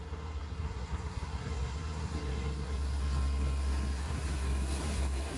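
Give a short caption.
BNSF freight train passing close by.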